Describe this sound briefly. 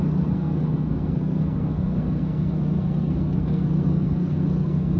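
Car engine and tyre noise heard inside the cabin while driving at a steady speed.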